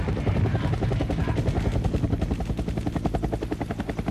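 A steady, rapid, rhythmic chopping thud, about seven beats a second, like rotor blades.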